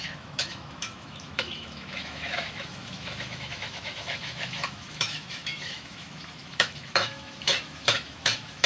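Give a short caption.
Metal spatula scraping and tapping against a wok-style frying pan while an egg fries, with a faint sizzle.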